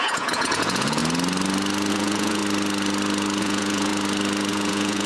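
Lawn-Boy mower's Tecumseh engine starting at once on its electric start, rising to speed within about two seconds and running steadily, then shut off near the end and winding down.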